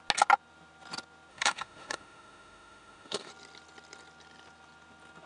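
A run of clicks and taps as a stainless steel funnel is set into a plastic bottle and a glass jar is handled. A little past halfway comes a sharp tap, and then a faint trickle as vinegar is poured from the jar through the funnel into the bottle.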